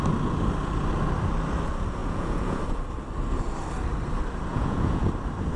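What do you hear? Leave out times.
KTM Duke motorcycle riding along a road, its engine and the rush of wind on the microphone blending into a steady noise.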